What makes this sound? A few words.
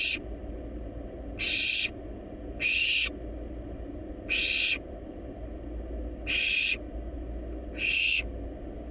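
barn owl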